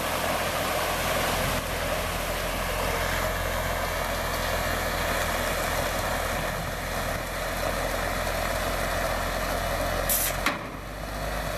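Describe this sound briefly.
Chevy C7500 water truck's Caterpillar C7 diesel running steadily at low speed under the hiss of water spraying from its rear spray bar.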